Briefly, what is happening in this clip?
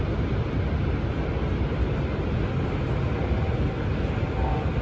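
Niagara Falls' steady roar of falling water heard across the gorge, a low, even rushing noise that never lets up.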